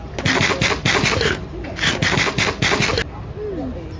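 Breathy laughter in two quick bouts of about a second each, several short puffs of breath a second.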